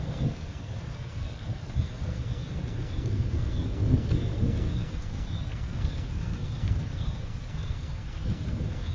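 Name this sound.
thunderstorm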